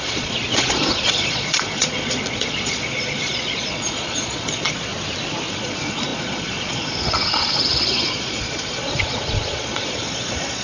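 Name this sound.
rustling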